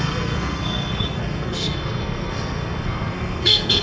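Steady low vehicle rumble with two short, loud vehicle-horn toots near the end.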